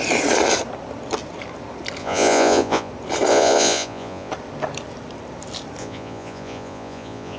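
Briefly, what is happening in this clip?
Slurping bibim naengmyeon noodles from the bowl.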